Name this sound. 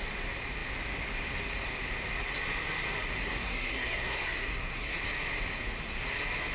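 drone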